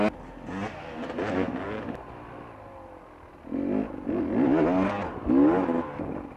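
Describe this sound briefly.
Beta 250RR two-stroke enduro motorcycle being ridden hard: the engine revs up and drops back again and again as the throttle is worked.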